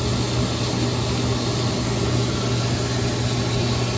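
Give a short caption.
Samsung Active WaterJet top-load washing machine running while it fills: water pouring into the tub as a steady hiss over a constant low hum from the machine.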